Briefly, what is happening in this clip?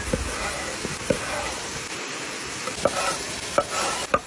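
Broad kitchen knife cutting food on a wooden board: scattered single knocks and slices.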